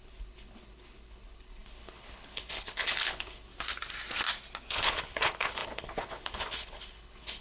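Sheet of glitter heart stickers crinkling and crackling as a sticker is peeled off its backing, with several louder sharp crackles from about two and a half seconds in.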